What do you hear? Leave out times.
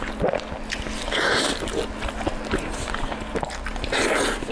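Close-miked eating.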